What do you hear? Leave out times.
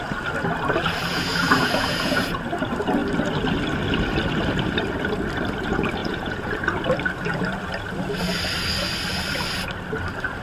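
Scuba diver breathing underwater through a regulator.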